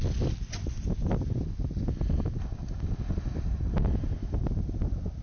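Wind buffeting the phone's microphone, a loud, steady low rumble, with grass rustling and a few brief knocks.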